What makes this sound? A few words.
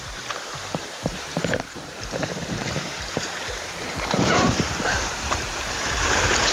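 sea waves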